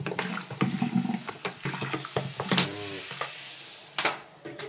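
Coca-Cola poured from a plastic bottle splashing into a bathroom sink and fizzing around a clogged drain. The pouring ends about four seconds in.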